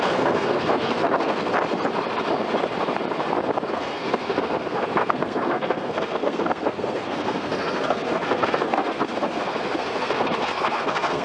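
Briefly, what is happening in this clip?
Passenger train running along, heard from an open coach window: the steady rumble and clatter of wheels on the rails.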